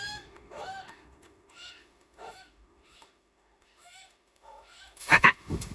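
Australian magpies calling in a series of short pitched calls, about one a second, each with a slight bend in pitch. Two loud sharp knocks come about five and a half seconds in.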